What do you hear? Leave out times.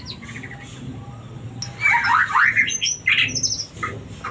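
White-rumped shamas calling.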